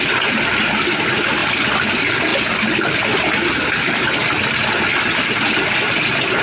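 Water pouring steadily from an inlet pipe into a small koi pond, splashing on the surface.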